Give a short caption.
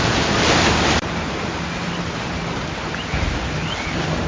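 Rough inlet waves churning and breaking, with wind buffeting the microphone.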